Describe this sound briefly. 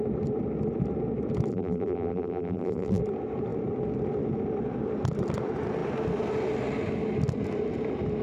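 Steady rolling noise of a knobby bicycle tyre on a concrete road, with sharp knocks now and then as it rides over cracks and bumps.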